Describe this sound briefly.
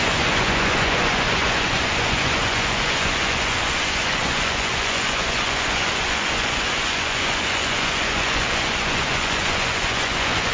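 Plasma cutting torch on a profile cutting machine cutting through steel plate: a steady, loud hiss from the plasma arc and its gas jet.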